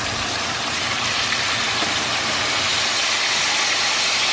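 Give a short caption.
Bone-in ribeye steaks frying in hot oil in a skillet, a loud, steady sizzle as they are turned over with a fork.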